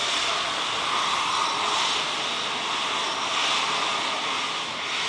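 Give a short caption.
Steam locomotive venting steam.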